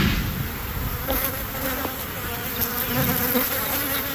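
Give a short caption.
Honeybees buzzing around an open hive, a steady drone with single bees passing close by now and then.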